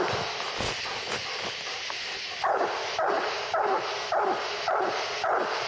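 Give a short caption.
Black and tan coonhound barking treed at the base of a tree.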